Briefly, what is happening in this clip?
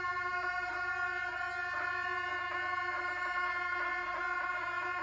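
Gyaling, Tibetan double-reed shawms, played together in long held notes.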